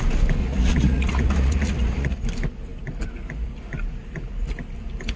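Someone chewing food, with small scattered mouth clicks. Under it is a low rumble that drops away about two and a half seconds in.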